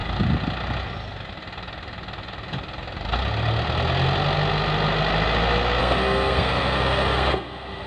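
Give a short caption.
Dump truck's diesel engine idling.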